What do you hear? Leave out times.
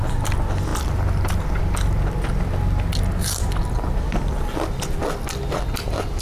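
Close-up eating sounds: chewing and wet mouth clicks and smacks, scattered irregularly, while fried rice is mixed by hand on the plate.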